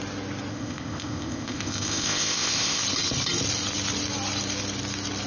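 Hot tempering of onions and mustard, cumin and fenugreek seeds fried in oil, sizzling quietly in the pan, then tipped into a pot of fish curry about one and a half seconds in. It sets off a loud sizzle with a few crackles that dies down over the next couple of seconds.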